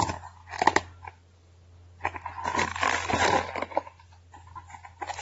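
Paper pages of a picture book rustling and crinkling as the book is handled and a page is turned, in several short, faint spells.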